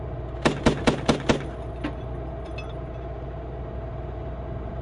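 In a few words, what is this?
grenade launcher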